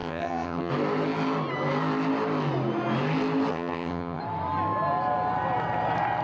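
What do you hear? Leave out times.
The Madusa monster truck's supercharged V8 revving as the truck spins donuts in the mud, its engine note rising and falling over and over.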